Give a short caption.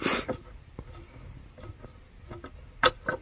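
Intermittent clinks, knocks and rattles of hand tools and metal parts being handled during work on a tankless water heater.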